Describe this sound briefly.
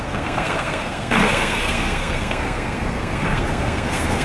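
Small waves washing onto a sandy, rocky shore, with some wind on the microphone.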